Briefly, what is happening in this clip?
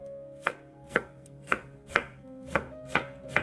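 Kitchen knife slicing onion on a wooden cutting board.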